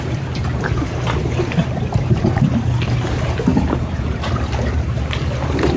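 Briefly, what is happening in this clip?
Water trickling and splashing lightly around a canoe as it is paddled, with drips and small splashes from the paddle strokes.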